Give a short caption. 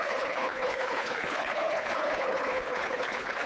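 Large football stadium crowd applauding steadily: a minute of applause in tribute. A long wavering note runs through the clapping.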